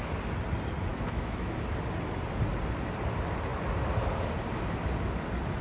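Medium-duty truck's diesel engine running as it drives slowly toward the listener, a steady low engine sound.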